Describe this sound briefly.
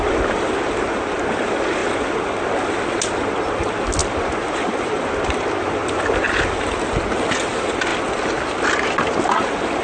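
Steady rushing of a shallow river flowing over rocks.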